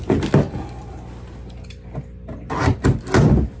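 Cardboard shipping box being pulled open by hand: short, sharp rips and scrapes of cardboard and tape, in one cluster about half a second in and another around three seconds in.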